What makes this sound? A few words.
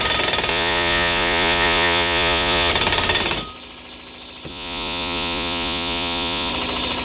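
impact wrench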